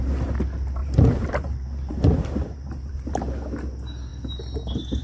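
Lifetime Tamarack Pro 103 polyethylene sit-on-top kayak knocking and scraping as it is launched into the water, with the loudest thumps about a second and two seconds in, over a steady low rumble.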